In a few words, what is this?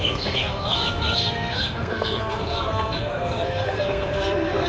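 chicks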